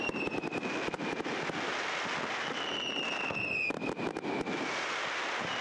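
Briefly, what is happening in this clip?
Fireworks display going off in quick succession: a dense run of shell bursts and crackle.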